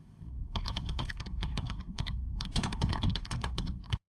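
A rapid, irregular run of sharp clicks, several a second, over a low rumble; the loudest click comes near three seconds, and it all stops abruptly just after four seconds.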